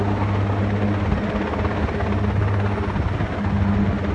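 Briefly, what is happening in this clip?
Sikorsky S-58ET cargo helicopter flying overhead with an air conditioning unit slung beneath it on a long line. Its rotor and engine run steadily, with a low hum that swells and fades.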